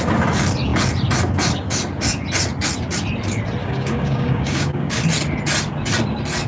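Quick rhythmic rasping strokes, about five a second with a short pause midway, from hand work with a tool or rag at the front fork of a BMW S1000RR motorcycle.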